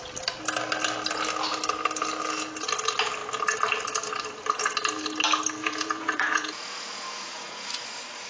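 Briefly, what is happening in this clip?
Water running from a miniature toy-kitchen faucet into a tiny metal sink as a small ceramic dish is rinsed, with light clinks and taps of the dish.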